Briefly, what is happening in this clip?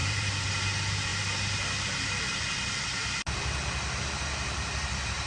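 An engine idling, a steady low hum that holds one pitch.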